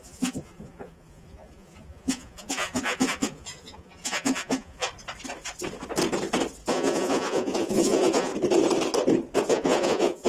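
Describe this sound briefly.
A steel trowel scrapes and spreads mortar across the back of a ceramic wall tile in short, repeated strokes.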